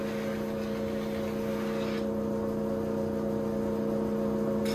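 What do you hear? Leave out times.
Kitchen knife being ground on a motor-driven sharpening wheel. The machine hums steadily throughout, and three stretches of loud hissing grinding come when the blade is pressed to the stone.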